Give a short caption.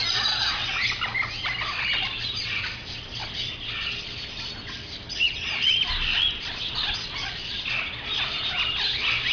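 Dense, continuous chatter of many caged parakeets and budgerigars, overlapping chirps and squawks with no pause.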